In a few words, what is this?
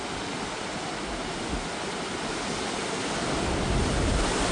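transformer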